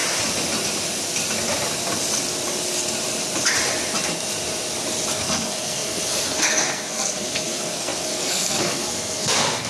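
Lift roller potato grader running: a steady clatter of turning steel rollers with potatoes rolling and knocking on them, over a faint steady hum. The noise dips briefly about nine and a half seconds in, then comes back louder.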